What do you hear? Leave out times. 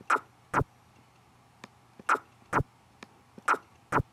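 Computer mouse clicking as chess moves are entered on an on-screen board.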